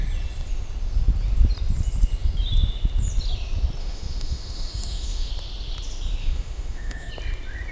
forest after thunderstorm
recorded june 1, 2008 - project: "hasenbrot - a private sound diary"